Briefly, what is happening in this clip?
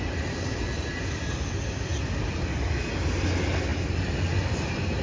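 Double-stack intermodal container train rolling past, its well cars' wheels making a steady rumble on the rails, with faint wheel squeal now and then.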